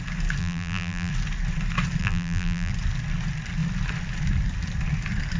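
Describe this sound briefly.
Wind buffeting and the rumble of a Specialized Tero 4.0 EQ e-bike's thick knobbly tyres on a dirt trail, ridden with the motor switched off, with faint light ticks and chirps above.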